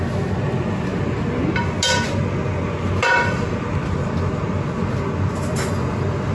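Kitchenware clinking twice: a pan and turner knocking against a ceramic serving plate, two sharp ringing clinks about a second apart, over a steady low hum.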